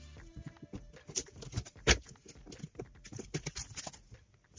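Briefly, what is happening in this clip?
Irregular light clicks and taps of thin wooden planking strips being handled and pressed against a wooden model ship hull.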